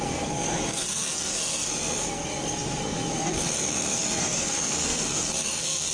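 Industrial overlock machine sewing a seam in two runs: one of just over a second starting about half a second in, and a longer one from about three seconds in. A steady hum from the machine and workshop runs underneath.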